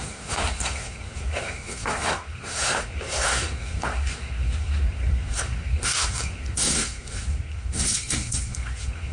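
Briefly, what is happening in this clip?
Satin fabric rustling as hands pull and smooth it over a padded tufted frame, in short irregular swishes.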